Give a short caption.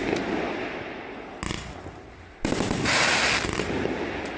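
A 118-shot, 30 mm-calibre consumer fireworks compound cake firing shot after shot.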